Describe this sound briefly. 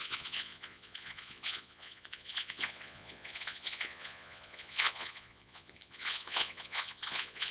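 Foil wrapper of a Match Attax trading-card packet being torn open and crumpled by hand.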